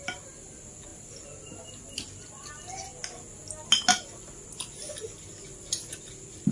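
Metal spoon clinking and scraping on a plate while eating, in scattered light taps, the loudest a pair a little after three and a half seconds in and a few more near the end.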